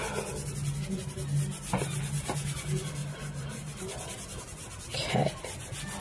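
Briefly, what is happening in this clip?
Fingers and palm rubbing lightly over the back of a paper laser print laid on an acrylic-inked gel printing plate: a faint, even swishing in quick strokes, pressing the print into the paint for an image transfer.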